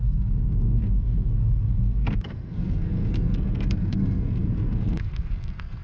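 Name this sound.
car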